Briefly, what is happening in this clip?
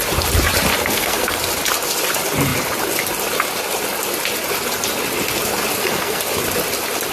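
Spring water running steadily from pipe spouts in a stone wall and splashing into a stone trough, over a bottle being filled and hands held in the stream.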